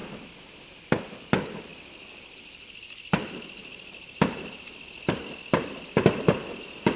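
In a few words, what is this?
fireworks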